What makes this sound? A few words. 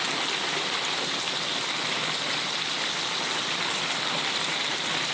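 frying food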